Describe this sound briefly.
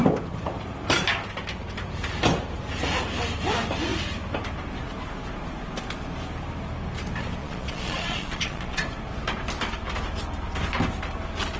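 Load-securing gear being handled on a curtainsider trailer deck: ratchet straps and wooden slats rubbing and scraping, with irregular knocks of wood, over a steady low hum.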